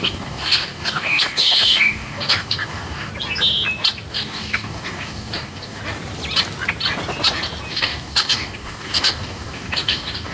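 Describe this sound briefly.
Red-winged blackbirds and chickadees calling at a seed feeder: a dense run of short, sharp chips and ticks throughout.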